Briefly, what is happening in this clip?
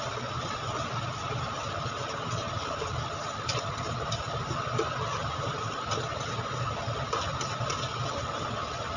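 A steel spoon stirs sugar and water in a stainless steel kadai, with a few light clinks of spoon on steel, over a steady hum.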